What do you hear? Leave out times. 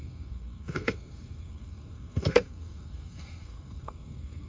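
Ripe tomatoes set down one by one into a plastic bucket lined with a paper towel.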